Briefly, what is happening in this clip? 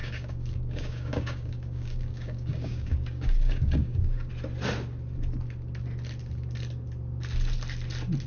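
Foil trading-card pack wrappers crinkling and tearing in crackly bursts as the packs are handled and one is ripped open. A steady low hum runs underneath.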